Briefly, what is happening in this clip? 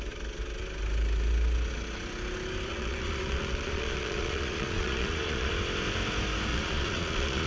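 Go-kart engine heard from the driver's seat.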